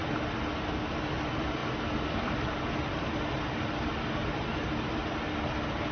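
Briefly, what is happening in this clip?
Steady room hum and hiss with a faint constant low tone, unchanging throughout.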